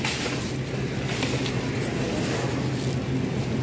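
Steady low hum and background noise of a supermarket produce aisle, with no clear single event standing out.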